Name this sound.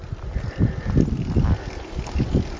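cricket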